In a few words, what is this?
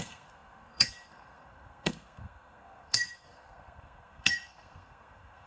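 phone smashing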